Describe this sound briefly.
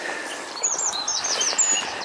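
Songbirds singing: several runs of quick, high, falling chirps repeated in fast series, with other short calls in between.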